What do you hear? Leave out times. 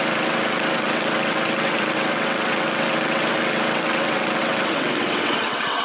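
Cub Cadet SC 500 HW push mower's 159cc IntelliPower single-cylinder engine running steadily at speed, running again after its carburetor was cleaned.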